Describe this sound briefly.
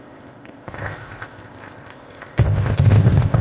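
Daytime fireworks: shells bursting in the air in a dense, continuous barrage of rapid bangs and crackling.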